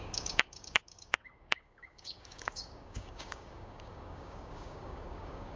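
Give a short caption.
Nightingale singing: phrases of rapid repeated notes, whistles and trills.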